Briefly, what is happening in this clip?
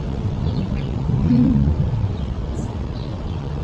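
Outdoor backyard ambience: faint, short bird chirps scattered throughout over a steady low rumble.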